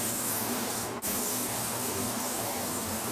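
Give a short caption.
Steady rushing air in a paint spray booth: the booth's ventilation fans running with a low hum, and the hiss of a gravity-feed paint spray gun spraying a truck cab.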